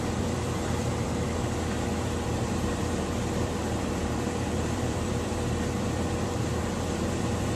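Steady room tone: a constant low hum and hiss with a faint steady tone above it, unchanging throughout.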